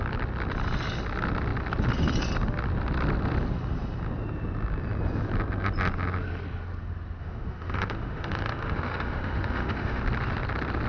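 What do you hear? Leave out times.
Car driving, heard from inside the cabin.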